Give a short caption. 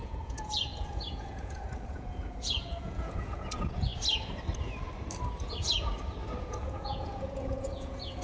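Distant emergency-vehicle siren wailing.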